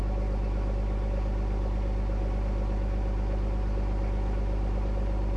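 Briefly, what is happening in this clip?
Cummins inline-six turbo diesel in a Dodge Ram pickup idling steadily while still cold, just after a winter cold start, heard close to the exhaust.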